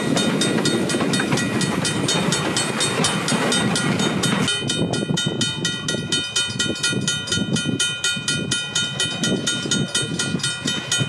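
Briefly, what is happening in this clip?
1872 F class saddle-tank steam locomotive hauling its carriages past, with a rapid, regular beat and rail clatter throughout.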